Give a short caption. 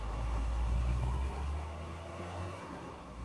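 Classic Mercedes-Benz 300 GD G-Wagen's diesel engine running as the truck drives.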